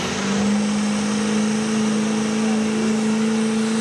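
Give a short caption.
Diesel pickup truck engine held at high revs under full load as it drags a weight-transfer pulling sled.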